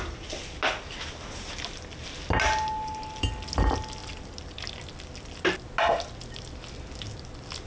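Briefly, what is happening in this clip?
Smoked duck, noodles and vegetables sizzling in a hot frying pan as they are tossed with chopsticks.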